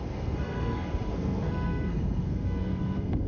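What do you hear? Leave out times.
Downtown street traffic rumbling steadily.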